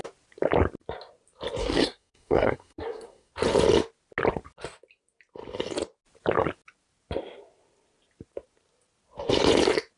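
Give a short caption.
Close-miked eating sounds of noodle soup.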